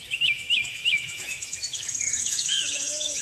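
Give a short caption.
Wild birds chirping.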